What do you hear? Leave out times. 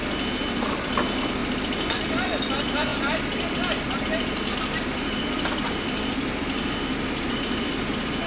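A heavy fire-service truck's engine running steadily, with a high warning beep repeating at an even pace throughout.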